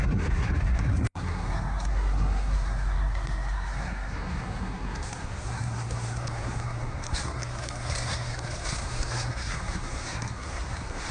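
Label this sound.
wind noise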